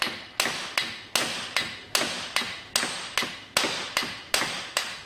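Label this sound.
hammer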